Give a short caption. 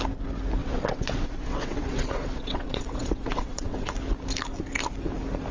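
Close-miked mouth sounds of a person biting and chewing soft rolled food: dense wet clicks and smacks all through, over a steady low electrical hum.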